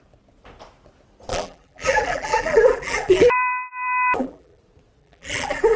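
A woman laughing, with a sharp slap about a second in. Partway through, a censor bleep of several steady tones replaces the sound for under a second.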